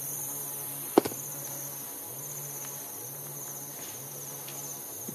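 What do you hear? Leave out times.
Insects chirping in a steady, evenly pulsing rhythm.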